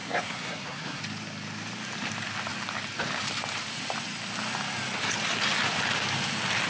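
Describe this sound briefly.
Nissan Patrol 4WD engine running at low speed as it crawls over a rocky track, getting louder as it comes close and passes, with tyres crunching and cracking over loose stones and rocks.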